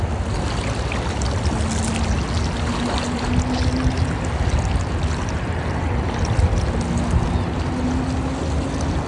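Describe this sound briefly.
Small waves lapping and splashing over a shoreline of matted plant stems, a steady wash of water with small ticks of splashing, under a heavy rumble of wind on the microphone.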